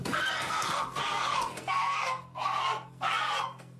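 Barred Rock rooster squawking in alarm as it is caught and held upside down by its legs: a run of loud, harsh squawks, about four or five in a row, starting just after the beginning.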